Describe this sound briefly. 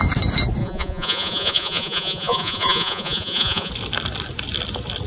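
Small wood fire crackling and popping faintly.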